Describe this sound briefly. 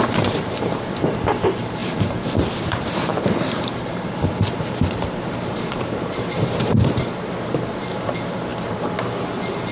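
A baby capuchin monkey scrambling about and pawing at a mirror: scattered light taps, knocks and rustling of the blanket beneath her, with a few sharper knocks now and then.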